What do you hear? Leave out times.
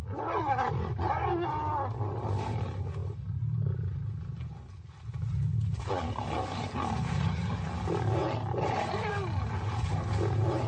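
Lions fighting: a continuous chorus of snarls and growls as lionesses of a rival pride attack an injured lioness.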